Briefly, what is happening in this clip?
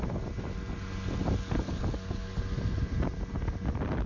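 Motorboat running under way, with heavy wind noise buffeting the microphone.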